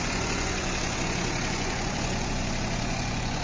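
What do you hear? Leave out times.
Deutz-Fahr Agromaxx 4055E tractor's diesel engine running steadily while pulling a rigid cultivator through dry soil. The engine note shifts several times.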